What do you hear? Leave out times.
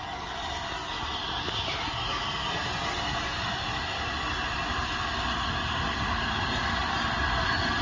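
LNER A3 Pacific steam locomotive 60103 Flying Scotsman running slowly into the station and drawing up alongside the platform.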